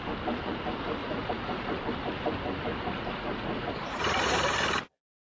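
Water gushing from a newly drilled borehole in a high jet, over a drilling rig's engine running steadily. About three and a half seconds in, a louder rushing noise swells for about a second and cuts off abruptly. A short mouse click sounds near the end.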